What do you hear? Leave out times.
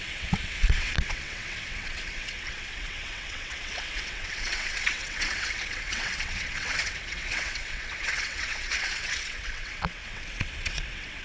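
Shallow surf washing in over wet sand and shells, a steady hiss of foamy water that swells and eases, with a few sharp knocks.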